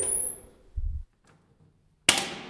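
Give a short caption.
A few light knocks and clicks.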